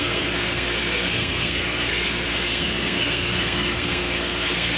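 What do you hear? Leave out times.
Sandblasting in an abrasive blast cabinet.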